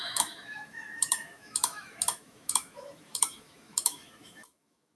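Computer mouse clicking, about eight sharp clicks at roughly two a second, then the sound cuts off to silence near the end.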